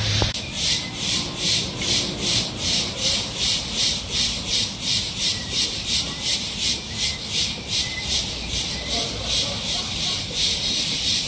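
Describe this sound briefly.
Walking sounds picked up by a handheld phone.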